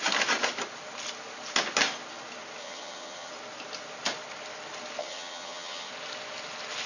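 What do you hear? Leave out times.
A frying pan of clam and white-wine sauce sizzling steadily while cooked pasta is tossed in it with tongs.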